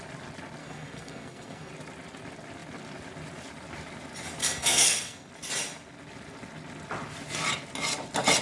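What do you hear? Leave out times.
A steel spoon scraping and stirring Maggi noodles in a non-stick frying pan, over a faint steady hiss of the gas burner and the simmering pan.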